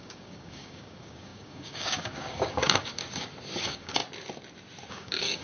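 A page of a spiral-bound colouring book being turned: faint paper rustling and crinkling with light clicks, starting about one and a half seconds in.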